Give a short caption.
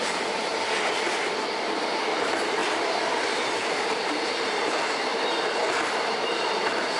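An intermodal freight train's container wagons rolling past at close range: a steady, loud rumble of steel wheels on rail with scattered clicks from the track. A faint, thin, high wheel squeal runs over it.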